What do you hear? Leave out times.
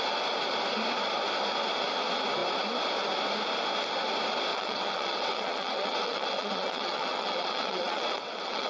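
Sony ICF-2001D shortwave receiver on 11530 kHz AM giving out steady loud static, with a weak voice from the WRMI relay barely showing through and a faint steady whistle.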